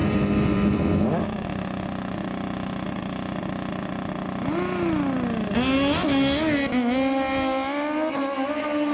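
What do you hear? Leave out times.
Two drag-racing motorcycles launching and running hard down the strip under full throttle.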